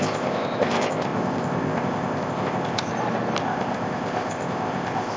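Cabin sound of a 2002 Blue Bird CS transit bus under way: its Cummins ISC diesel engine runs steadily under a haze of road noise, with a few sharp rattles and clicks from the bus interior.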